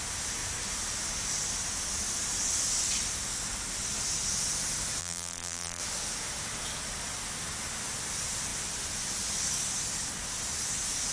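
Painting robot's compressed-air spray gun hissing steadily as it atomises paint, swelling a few times, over a low steady hum.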